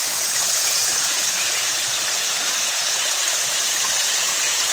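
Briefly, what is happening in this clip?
Shallow stream running over stones.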